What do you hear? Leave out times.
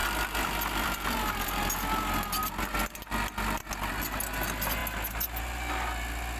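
Mini crawler bulldozer's engine running steadily under load while it pushes soil, with a whine that wavers in pitch.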